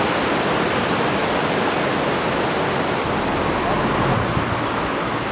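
Steady rushing of a rocky river's rapids.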